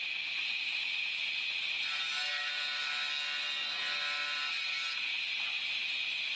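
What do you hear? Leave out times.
Northtech SRS-12 straight-line rip saw running with a steady high whine.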